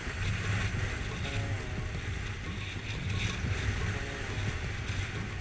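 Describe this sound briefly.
Kawasaki Versys 650 ridden at road speed: steady wind rush over the microphone with the low drone of its parallel-twin engine underneath.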